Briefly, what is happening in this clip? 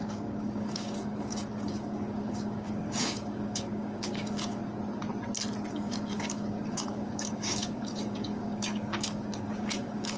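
A person eating close to the microphone, taking rice, fried egg and soft fried eggplant by hand. There is wet chewing and lip smacking, with many small sharp clicks scattered throughout, over a steady low hum.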